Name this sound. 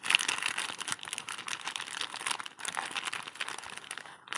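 plastic packaging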